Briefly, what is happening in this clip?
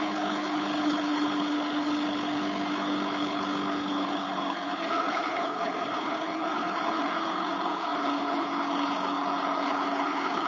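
Excavator-mounted hydraulic vibratory hammer running, clamped on a steel sheet pile and vibrating it into sand, over the excavator's diesel engine: a loud, steady hum of several tones.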